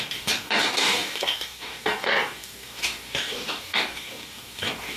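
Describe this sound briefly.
Steel forge body being lowered in its frame onto the fire-brick base.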